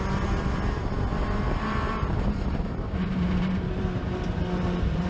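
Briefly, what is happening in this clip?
A 4-cylinder dirt track race car engine running hard at racing speed, heard from inside the cockpit.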